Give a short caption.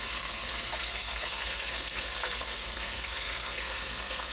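Flour-coated croaker fish sizzling steadily in the hot oil of an electric deep fryer, not yet cooked through.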